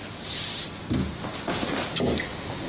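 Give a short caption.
A paper template being handled and laid on an MDF board.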